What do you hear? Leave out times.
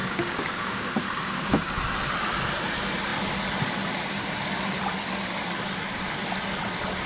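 Water running steadily in a continuous stream.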